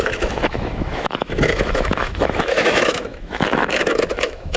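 Jacket fabric rustling and scraping close to the microphone, with crunching ice and slush, while fishing line is pulled in hand over hand at an ice-fishing tip-up.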